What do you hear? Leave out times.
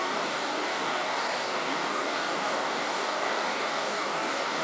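Steady rushing of flowing water, a stream or river, unchanging throughout.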